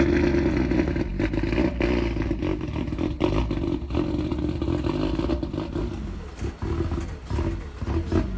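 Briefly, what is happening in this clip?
Nissan S13 Silvia's turbocharged engine with a loud exhaust.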